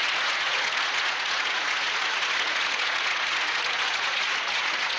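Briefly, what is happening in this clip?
Studio audience applauding steadily, without a break.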